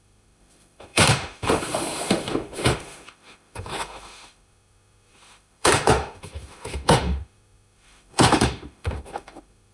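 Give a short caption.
Plastic DVD cases being handled: irregular clicks and knocks as they clack against each other and are set down on a wooden floor, with short rustling between.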